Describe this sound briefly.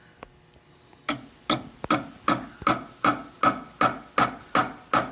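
Small hammer tapping little brads into a thin wooden model bowsprit.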